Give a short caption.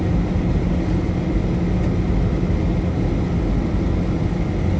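Steady cabin noise of a Boeing 737-800 on its descent: the drone of the engines and airflow.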